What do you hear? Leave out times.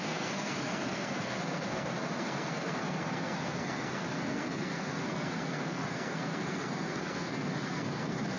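Rough storm surf breaking and washing up the shore in a steady rush of white water, with wind on the microphone.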